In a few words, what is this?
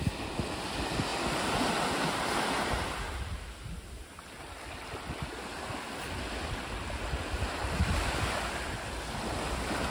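ocean waves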